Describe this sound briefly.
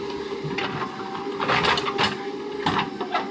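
JCB 3DX backhoe loader's diesel engine running at a steady hum while the backhoe digs, with frequent clunks and knocks from the bucket and arm.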